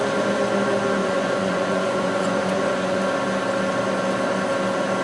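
Electric radiator fans driven by a PWM fan controller, running steadily at the preset speed the controller sets when its AC-enable input is switched on.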